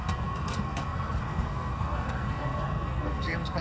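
Trailer-mounted glass furnace's burner and blower running steadily: a low rumble under a thin steady whine, with a few light clicks in the first second.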